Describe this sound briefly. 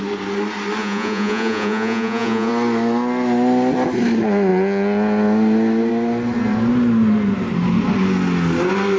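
Rally car engine at hard throttle.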